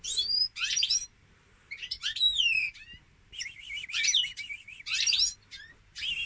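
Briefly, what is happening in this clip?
Caged European goldfinch and canary singing.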